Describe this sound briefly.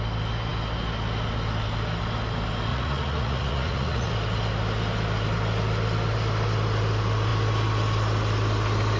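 Diesel engine of a tracked machine (crawler loader or dozer) running steadily with a deep, even hum.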